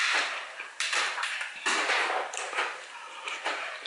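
A person blowing on a spoonful of hot soup, a short breathy rush at the start, followed by small clicks and mouth sounds as the soup is tasted from a ceramic spoon.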